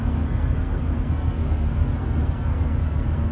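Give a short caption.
Steady low rumble of vehicle and traffic noise, with a constant deep hum like an idling engine and no distinct events.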